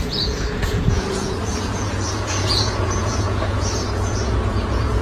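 Small birds chirping from the garden, short high chirps coming every second or so, over a low steady rumble.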